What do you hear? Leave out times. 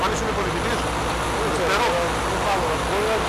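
A heavy engine running steadily under the murmur of several people talking at a distance.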